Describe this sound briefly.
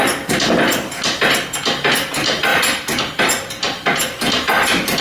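Irregular metallic clinking, clattering and knocking of hand tools at work, with some low voices underneath.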